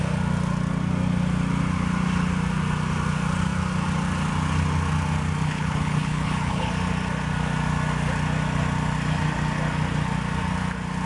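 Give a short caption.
Small gasoline engine of a Powerhorse all-terrain wheelchair running steadily at an even pitch as the chair drives along.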